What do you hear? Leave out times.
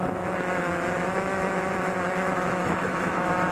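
Camera drone's electric motors and propellers running in flight: a steady buzz with several whining tones that waver up and down in pitch together as it manoeuvres.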